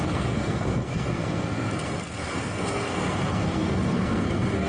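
Steady street traffic noise: vehicle engines running with a low hum.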